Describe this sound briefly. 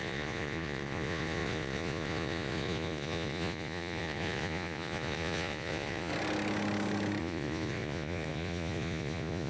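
Type 73 armoured personnel carrier's Mitsubishi two-stroke V4 diesel running as the tracked vehicle drives.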